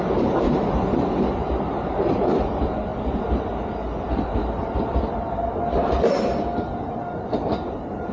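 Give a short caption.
A Sangi Railway Hokusei Line 762 mm narrow-gauge electric train passes close by, its wheels clacking over the rail joints.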